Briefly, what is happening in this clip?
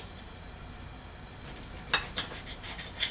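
Kitchen utensils clinking and knocking: a knife and dishes tapping on a cutting board or plate during tomato preparation, in irregular sharp clicks.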